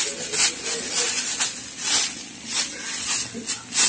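Thin plastic bag crinkling and rustling in short, irregular crackles, about two a second, as kittens paw and tumble on it.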